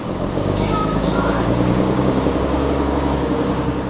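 Motor vehicle engine running, a low hum of stacked tones that grows louder toward the middle and fades near the end.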